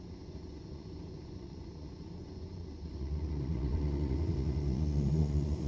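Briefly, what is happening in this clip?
Mercedes-Benz Citaro O530 bus's diesel engine running with a low rumble.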